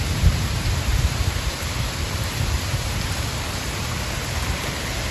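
Heavy rain pouring steadily in a severe storm, an even hiss with a low rumble underneath that rises and falls.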